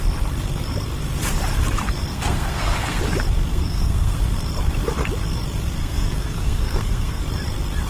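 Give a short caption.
Bundles of rice seedlings splashing into a flooded paddy as they are tossed in, several times, over a steady low rumble. A faint high chirp repeats evenly throughout.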